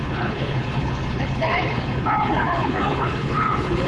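Indistinct background chatter of several fairly high-pitched voices over a steady low hum.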